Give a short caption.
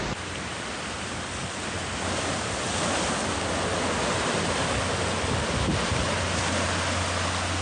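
Ocean surf washing and breaking against rocky granite shoreline, a steady rushing wash of waves.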